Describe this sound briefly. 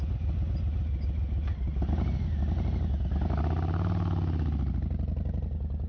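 Harley-Davidson Milwaukee-Eight 117 V-twin running through TAB Performance slip-on mufflers. It rides up and revs with a deep rumble.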